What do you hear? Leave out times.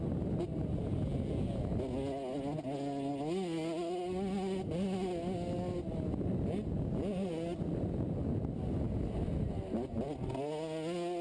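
Yamaha 125cc two-stroke motocross bike engine at race pace, revving hard with its pitch repeatedly climbing through the gears and dropping when the throttle is rolled off for jumps and corners.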